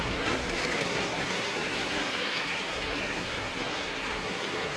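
Tsunami water rushing through streets and breaking over a harbour wall: a steady, heavy rush of water with a low rumble underneath.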